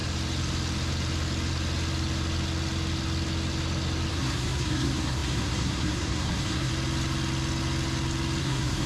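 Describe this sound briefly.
P-51 Mustang fighters' Merlin V12 engines running at high power as the planes take off and pass.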